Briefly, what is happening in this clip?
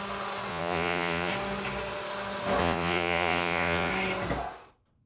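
Handheld immersion blender running in a pot of hot gravy, puréeing the soaked ginger snaps into the sauce: a steady motor tone over liquid churning.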